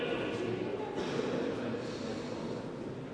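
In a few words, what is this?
fight impacts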